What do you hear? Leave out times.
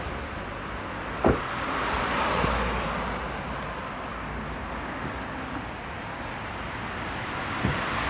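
Street traffic noise with cars passing.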